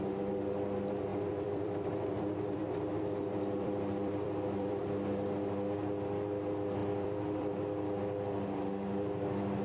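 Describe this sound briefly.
Formula One engines running in the pit lane: a steady, even idle for the first two-thirds.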